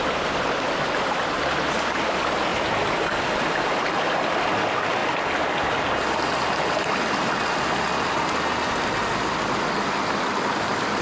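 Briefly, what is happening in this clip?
Shallow river riffle rushing steadily over stones close to the microphone, a constant even water noise.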